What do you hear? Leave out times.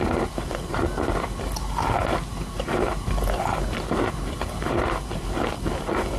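Biting and chewing a wet chunk of edible clay: irregular wet crunches and crackles.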